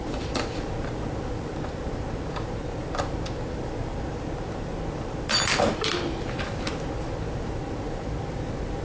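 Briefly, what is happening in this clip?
Scattered clicks and light taps from handling a FrSky X9 Lite radio transmitter and computer at a desk.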